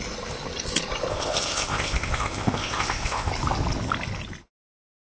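Steady splashing of a fountain's water jet falling back into water, with scattered small clicks; it cuts off suddenly about four and a half seconds in.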